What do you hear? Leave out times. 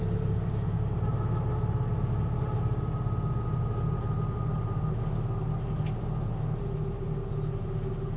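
MAN NG 313 articulated bus's six-cylinder diesel running under way.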